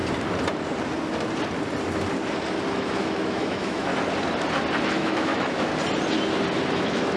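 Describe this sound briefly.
Liebherr 954 long-front demolition excavator at work. Its six-cylinder diesel and hydraulics run steadily, with a low whine that comes and goes, over a constant clatter of concrete being crushed and rubble falling, broken by a few sharper knocks.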